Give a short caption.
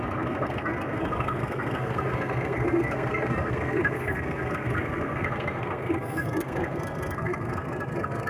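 Diesel engine of a metre-gauge YDM-4 locomotive running steadily as the locomotive rolls past alongside the platform, moving up to couple on as the banker engine.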